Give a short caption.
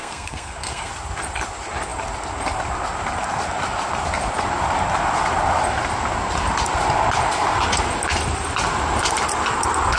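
Hooves of several walking horses clip-clopping on a footbridge deck in scattered, uneven beats. Under them is a steady rush of highway traffic from below the bridge, which grows louder as the horses move out over the road.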